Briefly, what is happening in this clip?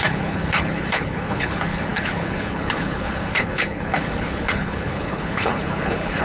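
Two metal ladles clinking and scraping against a large wok while stir-frying noodles.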